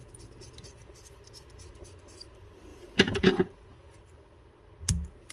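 Fly-tying thread being wrapped onto a hook shank from a bobbin: faint scratchy rubbing, then a short burst of louder handling noise about three seconds in and a single knock near the end.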